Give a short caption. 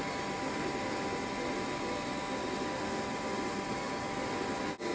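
Industrial textile printing machinery running in the factory.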